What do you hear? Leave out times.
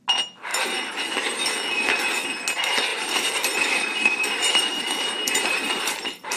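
Stainless steel cups sliding, scraping and clinking on a hard floor as they are shuffled.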